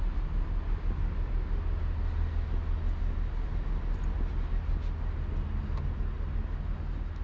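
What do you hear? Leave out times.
Class 68 diesel locomotive idling with its train standing at the platform.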